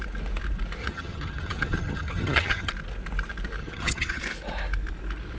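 Mountain bike being ridden along a trail: tyres running over the ground, with many scattered clicks and rattles over a steady low rumble.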